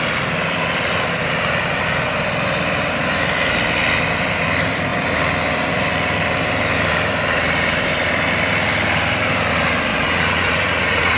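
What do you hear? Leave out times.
Diesel tractor engines of a New Holland Dabung 85 and a Ford 4610 running steadily under heavy load, pulling a fully loaded sugarcane trolley in tandem.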